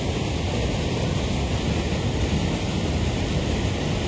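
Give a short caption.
Waterfall: a steady, unbroken rush of falling water.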